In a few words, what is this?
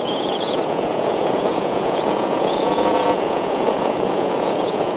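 eaglet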